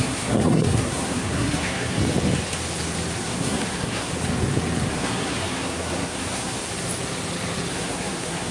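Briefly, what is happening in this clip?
Street traffic with a vehicle engine humming steadily.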